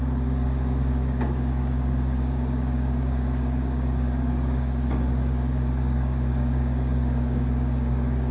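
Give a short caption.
Diesel engine of an Avant M635 compact articulated loader running steadily as the loader drives.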